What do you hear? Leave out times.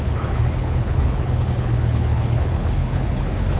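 Inside the cabin of a New Flyer Xcelsior city bus: a steady low rumble from the engine and drivetrain.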